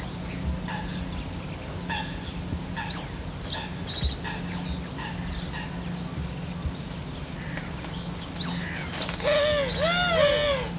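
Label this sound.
bird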